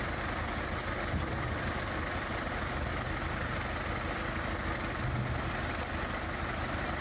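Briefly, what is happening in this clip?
A vehicle engine idling steadily, with a few short knocks as oil palm fruit bunches are thrown into the steel dump-truck body.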